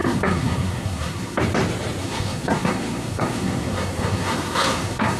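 Chalk writing on a blackboard: a handful of faint, irregular taps and short scratchy strokes.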